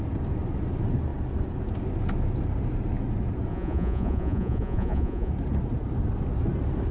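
A moving vehicle's engine and road rumble, steady and low, heard from on board while travelling along a plantation track.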